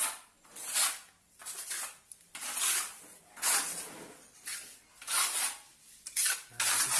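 A plastering trowel scraping wet cement across a rough wall in short repeated strokes, about one a second, smoothing the render.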